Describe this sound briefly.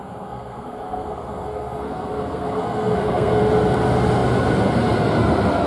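Diesel-hauled freight train passing.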